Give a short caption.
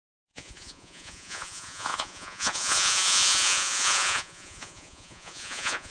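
Clear tape and spray-glued cotton fabric being peeled off printer paper: the paper rustles and crackles.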